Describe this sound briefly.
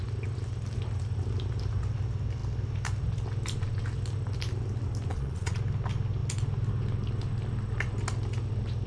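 Kittens eating wet cat food from plates: many small wet clicks and smacks of chewing and lapping, scattered irregularly, over a steady low hum.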